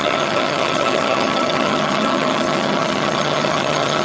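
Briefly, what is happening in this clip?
Colchester Master lathe running in gear, its gearing giving a steady whine, while it turns a chainsaw cylinder held in a four-jaw chuck.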